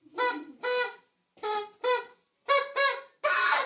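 A small reed horn or toy horn blown in short toots, about seven in quick succession, all on much the same note, ending in a longer, breathier blast.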